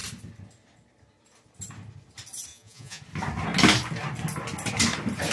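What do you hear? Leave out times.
Black Labrador batting a Kong Wobbler, a weighted plastic treat-dispensing toy, around a wooden floor: irregular knocks and clatter of the toy tipping and rocking, with the dog's claws clicking.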